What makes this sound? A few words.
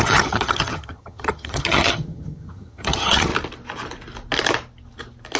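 plastic bag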